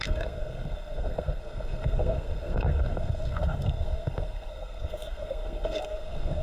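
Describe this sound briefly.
Underwater river sound heard through a waterproof camera housing: a low, muffled rumble of moving water with a steady hum and scattered sharp clicks and knocks.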